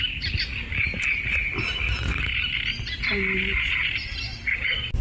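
Wildlife in a lakeside reedbed: continuous high chirping and trilling, with a short low croak about three and a half seconds in.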